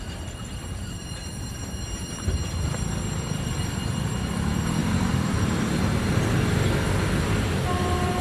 AC 26 - AK 68, Bogotá, Colombia - Tren de la Sabana
Ambiente del paso del tren de la sabana. Grabadora Tascam DR-40 Stereo X\Y por Jose Luis Mantilla Gómez.
3 September 2018, 18:00